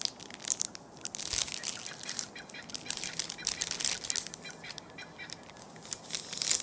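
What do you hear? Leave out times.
ASMR scratching and crinkling on an unseen object.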